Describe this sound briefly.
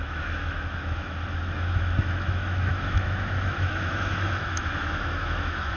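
Dirt bike engines idling, with several sharp knocks and clicks.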